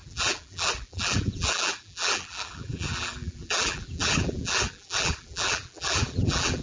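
Dried maize kernels winnowed in a flat woven basket tray: a rhythmic swish of grain tossed up and caught, about two to three strokes a second.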